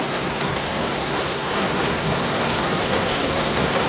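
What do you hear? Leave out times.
Steady, even hiss of heavy rain.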